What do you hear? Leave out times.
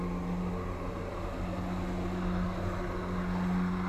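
Jet ski engine running steadily at high revs, driving water up the hose to a flyboard.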